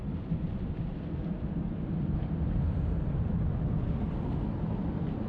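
Wind blowing across the camera microphone, a steady low rumbling rush.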